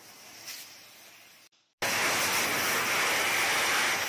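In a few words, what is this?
fire hose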